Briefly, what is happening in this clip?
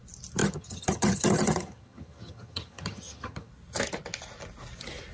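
Loose coins dropped by hand into a fabric zippered pouch already full of change, clinking against the coins inside in a series of separate handfuls.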